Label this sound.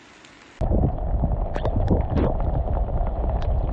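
wind noise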